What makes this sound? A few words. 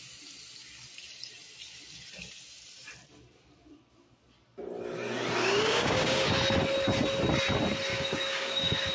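hand dryer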